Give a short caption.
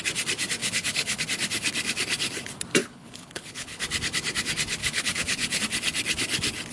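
Sotol hand-drill spindle spun hard between the palms, grinding in the notch of a sotol hearth board with a fast, even rasp.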